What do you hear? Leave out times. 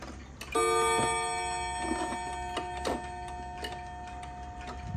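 Japanese Seikosha spring-wound wall clock striking on its two nickel-silver gong rods.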